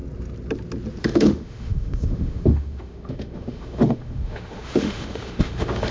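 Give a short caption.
Irregular knocks, bumps and scrapes against a hollow plastic kayak hull and the gear loaded in it as someone climbs aboard at the water's edge.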